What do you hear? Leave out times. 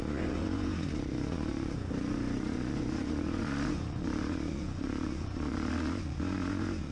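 Dirt bike engine running under changing throttle while riding a trail.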